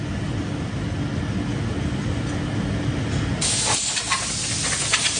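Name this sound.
air blow gun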